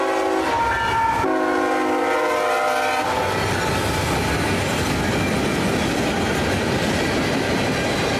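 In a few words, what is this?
freight train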